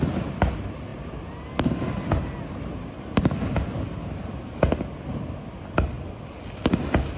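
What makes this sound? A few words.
fireworks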